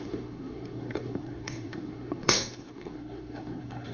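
Small clicks from handling a SEM Semflex twin-lens reflex camera, with one sharper, louder click about two and a half seconds in.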